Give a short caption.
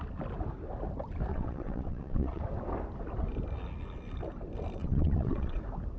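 Wind buffeting the microphone and water slapping against a kayak's hull in choppy sea.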